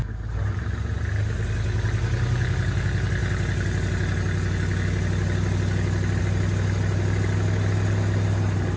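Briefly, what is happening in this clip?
Exhaust of a 302 V8 crate engine with long-tube headers and dual exhaust, running as the truck drives.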